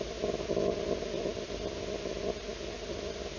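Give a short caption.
A steady low droning hum.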